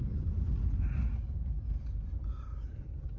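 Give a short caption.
Car driving over a rough dirt track.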